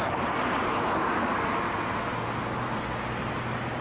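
Road traffic going by on the street: a car's tyre and engine noise swelling about a second in, then easing, with a low steady hum joining in the second half.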